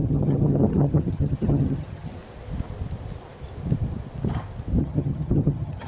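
Wind buffeting the microphone, heaviest for about the first two seconds, with the hoofbeats of a horse trotting on a sand arena coming through as a rough, even beat once the wind eases.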